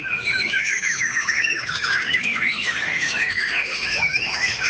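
White-rumped shamas singing without pause, several at once, their rapid, varied phrases of quick rising and falling notes overlapping into a dense chorus.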